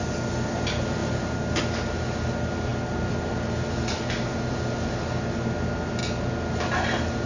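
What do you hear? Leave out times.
Steady machine hum of the room's ventilation or refrigeration with a faint high whine, broken by a handful of sharp clinks and taps of utensils and plates being handled at the counter.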